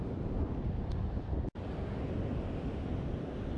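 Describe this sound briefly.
Heavy sea surf breaking against a rocky shore, with wind buffeting the microphone throughout.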